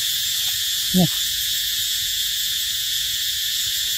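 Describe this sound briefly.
Steady, unbroken high-pitched drone of insects in the forest.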